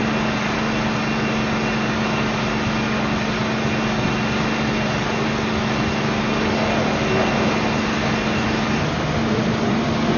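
Steady rushing noise and a constant low hum as a passenger train approaches along the platform, growing slightly louder near the end.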